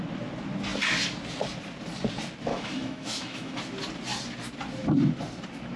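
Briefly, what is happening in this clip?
Scattered light knocks and short rustles.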